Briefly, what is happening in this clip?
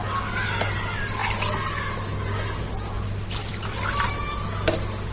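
Water poured from a drinking glass into a saucepan of sugar several times, splashing and dripping as the sugar syrup is started. A low steady hum runs underneath.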